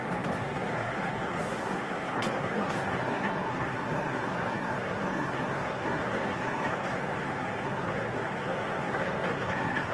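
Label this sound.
truck engine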